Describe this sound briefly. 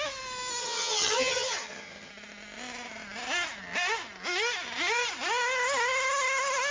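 LRP .32 (5.2cc) two-stroke nitro engine in a 1/8-scale buggy, running at high revs. It climbs to a peak.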